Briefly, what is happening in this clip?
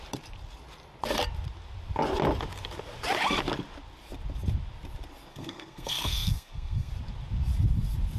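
Clatter and knocks of a canister camping stove being put together: the burner screwed onto the gas canister and the cooking cup set on top, with a short pour of water.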